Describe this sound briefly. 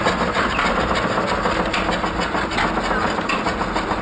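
Several 1937 John Deere hit-and-miss engines running as they turn ice cream freezers.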